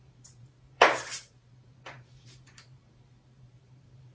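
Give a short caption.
Metal ice cream scoop clicking and scraping as cake batter is portioned into cupcake liners.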